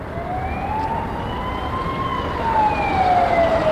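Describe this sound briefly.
Police siren wailing in slow sweeps.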